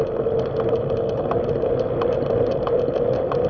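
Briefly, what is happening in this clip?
Bicycle rolling steadily along a paved path, picked up by a camera riding on the bike: a continuous hum of tyres and drivetrain with frequent light ticks and rattles.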